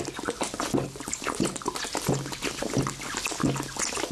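A man gulping soda straight from a plastic bottle, about seven swallows in a steady rhythm, one roughly every 0.7 seconds.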